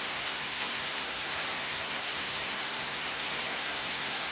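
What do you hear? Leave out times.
Waterfall in full flow after heavy rain: a steady, loud rush of falling water.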